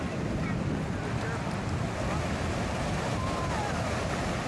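Small sea waves washing steadily in the shallows, with wind rumbling on the microphone.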